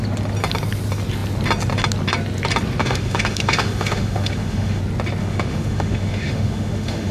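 A cat eating from a metal dish: quick wet chewing and smacking clicks, busiest in the middle, over a steady low rumble.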